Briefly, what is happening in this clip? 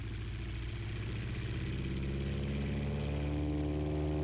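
A T-6 Texan's Pratt & Whitney R-1340 nine-cylinder radial engine runs at low power as the plane taxis.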